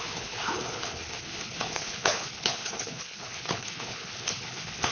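Eggs frying in oil in a pan, a steady sizzle, with scattered clicks of a steel ladle against the pan as they are turned.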